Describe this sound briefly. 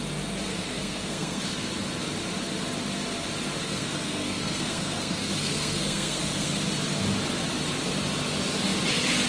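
Machinery of a stainless steel welded-pipe mill running steadily, a low hum under a broad hiss.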